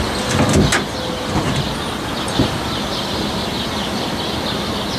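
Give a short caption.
Loaded coal hopper cars of a freight train rolling past, a steady rolling noise of wheels on rail. A few sharp metallic clanks stand out.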